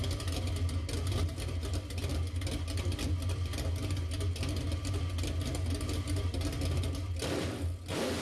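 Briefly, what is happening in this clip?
1993 LT1 5.7 L small-block V8 with a Comp Xtreme Energy 276/281 cam, idling through open headers.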